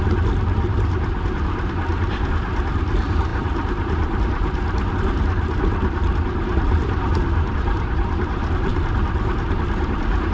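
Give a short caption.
Steady wind rumble and rolling noise from riding along a path.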